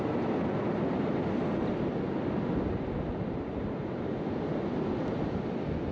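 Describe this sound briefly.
Steady surf washing on the beach, mixed with wind on the microphone.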